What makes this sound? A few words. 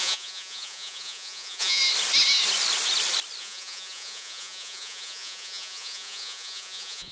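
pheasant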